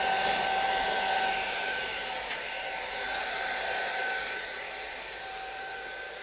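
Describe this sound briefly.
Hand-held hair dryer blowing steadily with a constant whine, aimed at prints coming out of an inkjet printer to dry the ink on tracing paper.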